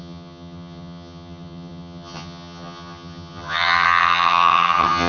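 A karateka's kiai: a loud, held shout of about a second, marking the last technique of the kata. A single sharp snap comes a little past one and a half seconds in. Just after the shout, applause from the crowd swells up.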